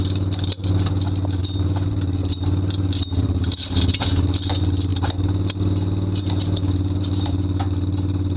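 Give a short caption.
A Can-Am Outlander ATV's engine runs steadily while it tows a steel forestry trailer over rough ground, with the trailer frame clattering throughout.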